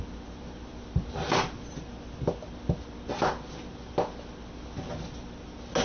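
Chef's knife cutting baking potatoes on a plastic cutting board: a series of irregular knocks as the blade comes down on the board, the loudest about one, three and five and a half seconds in.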